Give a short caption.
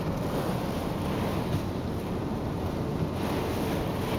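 Tornado-driven high winds and heavy rain lashing a car, heard from inside: a loud, steady rushing noise that surges now and then.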